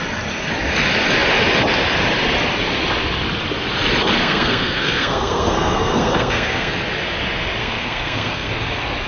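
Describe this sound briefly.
Small sea waves washing onto a sandy beach.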